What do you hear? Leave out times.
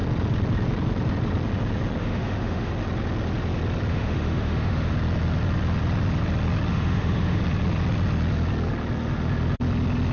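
2014 Honda CBR1000RR's inline-four engine idling steadily through a TSR slip-on muffler, with no revving. The recording is loud enough to clip and distort.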